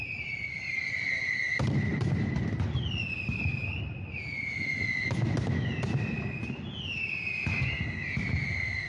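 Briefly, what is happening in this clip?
Fireworks display.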